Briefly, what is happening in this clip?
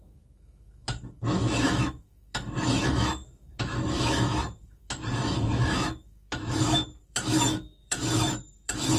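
Flat hand file rasping on the steel head of a leather-working hammer held in a vise.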